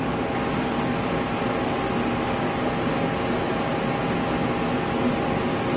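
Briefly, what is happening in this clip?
Romi Bridgeport EZ Path CNC lathe running under power.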